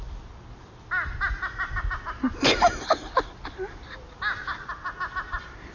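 A crow giving two runs of rapid, evenly spaced laugh-like notes, like a person's 'ha-ha-ha', with a few louder, harsher sounds between the two runs.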